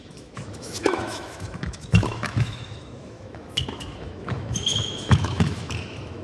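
Tennis rally on an indoor hard court: a string of sharp racquet-on-ball hits and ball bounces echoing in the arena, with brief high shoe squeaks on the court surface about four to five seconds in.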